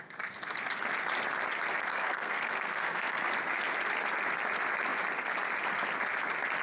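Audience applauding, starting about half a second in and continuing steadily.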